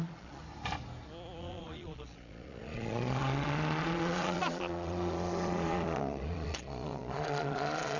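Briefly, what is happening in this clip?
Several high-performance car engines revving hard and accelerating away one after another, each rising in pitch through the gears with a drop at every shift.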